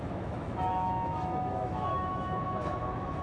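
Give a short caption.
Montreal Metro MR-73 rubber-tyred subway train running, heard from inside the car as a steady rumble.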